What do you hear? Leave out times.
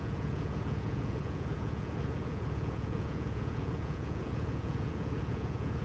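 A vehicle engine idling steadily, heard from inside the cab.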